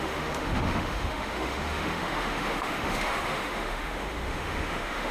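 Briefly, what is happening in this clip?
Wind buffeting the microphone in irregular low gusts, over the low, steady running of an off-road vehicle crawling along a muddy, water-filled trail.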